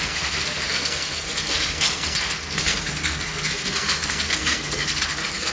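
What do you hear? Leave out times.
Bale elevator running: a steady motor hum with continual rattling and clicking from its chain.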